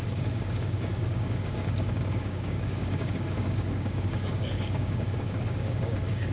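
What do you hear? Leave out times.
Diesel semi truck cruising at freeway speed, heard from inside the cab: a steady low engine drone with tyre and road noise from the wet pavement.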